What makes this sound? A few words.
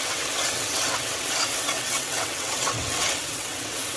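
frying food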